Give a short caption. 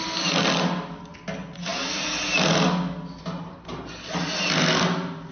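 Cordless drill-driver backing screws out of a sheet-metal heater cover panel: three runs of the motor, each building up to a loud peak before easing off.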